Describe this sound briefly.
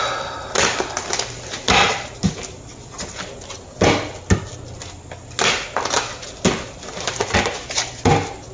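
A tarot deck being shuffled and handled by hand: irregular sharp snaps and slaps of the cards, with a few brief swishes.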